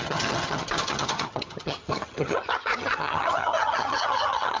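People laughing hard: rapid breathy bursts at first, turning into high-pitched, squealing laughter about halfway through.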